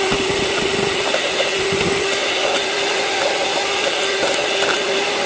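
Handheld electric hand mixer running at a steady high pitch, its wire beaters whisking egg-and-oil mayonnaise in a stainless steel bowl; right at the end it is switched off and winds down with a falling pitch.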